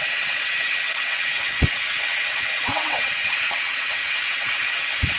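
Gear-change levers on a lathe's headstock being shifted, giving three soft low knocks over a steady whine of running machinery.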